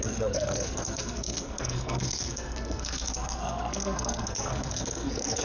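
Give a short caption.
Poker chips clicking and clattering, handled and riffled in players' fingers, with many small clicks throughout. Low voices are heard a few times.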